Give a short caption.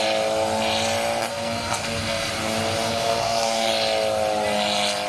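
Remote-control model car's engine running at high revs with a steady high-pitched whine.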